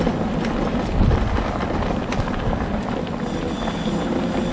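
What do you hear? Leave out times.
Homemade all-wheel-drive electric mobility scooter on the move: a steady motor whine over a low rumble.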